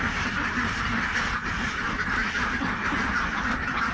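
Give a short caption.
A large flock of ducks quacking continuously, many birds calling over one another in a steady din.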